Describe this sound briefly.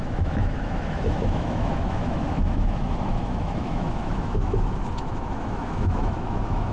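Car driving on a paved road, heard from inside the cabin: a steady low rumble of tyre and road noise with the engine underneath.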